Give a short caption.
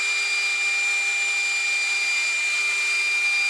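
CNC router spindle running at high speed and cutting through sheet stock on a vacuum table. It gives a steady high-pitched whine over the hiss of the cut.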